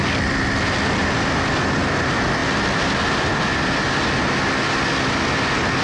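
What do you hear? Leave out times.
1962 MZ 250cc single-cylinder two-stroke motorcycle engine running steadily under way, with wind and road noise from the sidecar.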